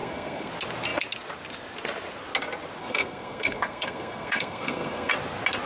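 Hand socket ratchet and loose sockets clicking and clinking in short, irregular ticks as a socket is fitted and turned on a frame bolt, with one dull metal knock right at the start.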